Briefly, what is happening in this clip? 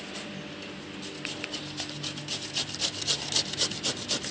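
Peeled bottle gourd being grated on a stainless steel grater.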